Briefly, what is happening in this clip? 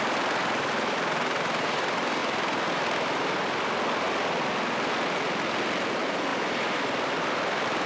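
CH-53E Super Stallion heavy-lift helicopters running on the ground: three-engine turbine whine and rotor noise, loud and steady.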